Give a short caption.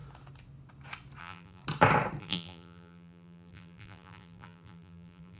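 Scattered clicks and taps of a plastic Trimline telephone handset being handled and a screwdriver working at a screw that won't go in.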